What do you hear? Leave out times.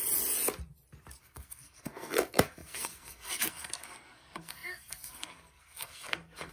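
Cardboard shipping box being opened by hand.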